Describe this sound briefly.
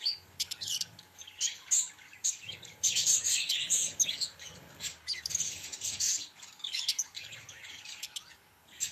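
Budgerigar chatter: a continuous run of quick, high chirps and warbles with no pause.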